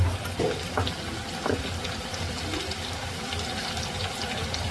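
Gooseberry (amla) pieces frying gently in mustard oil in a pan: a quiet, steady sizzle with a few small crackles.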